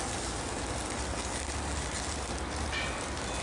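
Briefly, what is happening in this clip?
Charcoal fire crackling in a kettle grill under meat: a steady hiss with scattered sharp pops.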